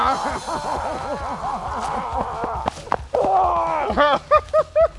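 Men whooping and laughing in celebration, with a few thumps around the middle and a quick run of short laughs near the end.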